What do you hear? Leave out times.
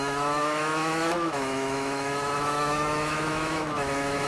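Derbi Senda DRD's 50 cc two-stroke engine with a Turbokit sport exhaust pulling hard through the gears.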